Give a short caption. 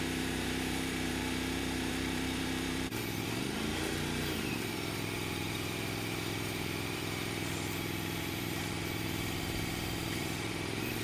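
Wood-Mizer LT35 sawmill's engine running steadily while the band-saw head is run along a pine log.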